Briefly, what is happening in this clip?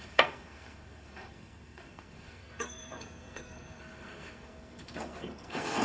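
An elevator arriving.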